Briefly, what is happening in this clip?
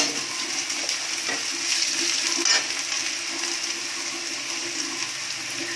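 Chopped onion, ginger and garlic sizzling steadily in oil in a metal kadhai, with a perforated steel spoon scraping and knocking against the pan as the mix is stirred. The spoon strikes come irregularly.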